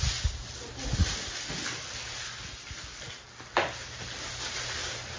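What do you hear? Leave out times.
Pen tip scratching on paper as lines are drawn.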